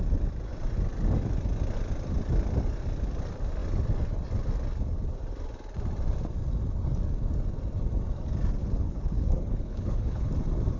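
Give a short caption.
Motorcycle ridden over a rough, potholed dirt road: the engine runs under heavy wind noise on the microphone, with occasional knocks from the bumps.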